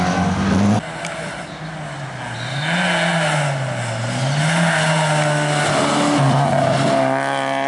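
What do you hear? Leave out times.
Rally car engines revving hard on a stage. The pitch climbs and drops again and again as the cars go through the gears and lift for corners, among them a Škoda Favorit's four-cylinder.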